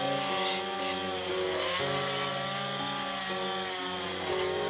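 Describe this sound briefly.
Stihl gas chainsaw with a carving bar cutting texture into soft Western Red Cedar.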